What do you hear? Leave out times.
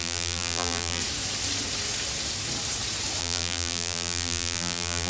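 Beef kalo bhuna sizzling steadily in hot oil in a blackened iron pan, with a few sharp clicks of a metal spatula against the pan.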